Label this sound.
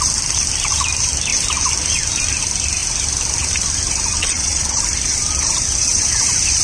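insects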